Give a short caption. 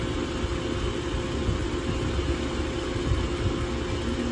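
2001 York 2-ton central air conditioner running steadily: a constant hum with several steady tones from the compressor and condenser fan, over an uneven low rumble.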